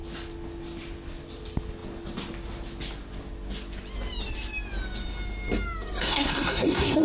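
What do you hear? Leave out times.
Kittens meowing over and over as they beg for food held out by hand. The calls come in a run of rising-and-falling cries that grow louder.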